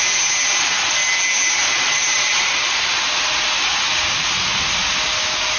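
Packing machinery hissing steadily, with three louder bursts of air hiss in the first three seconds.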